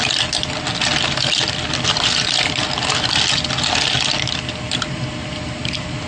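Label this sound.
clam shells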